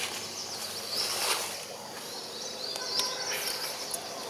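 Outdoor background ambience: a steady hiss with several short, high chirping calls.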